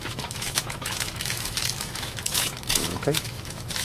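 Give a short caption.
The foil wrapper of a Panini Donruss Optic basketball card pack crinkling as it is torn and peeled open by hand: a dense, irregular run of sharp crackles that goes on throughout.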